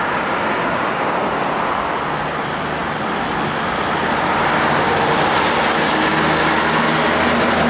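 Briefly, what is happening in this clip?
Busy street traffic: a steady wash of tyre and engine noise from passing cars.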